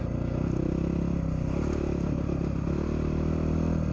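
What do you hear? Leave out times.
Honda dirt bike engine running while riding a dirt trail, the engine note rising and falling as the throttle opens and closes.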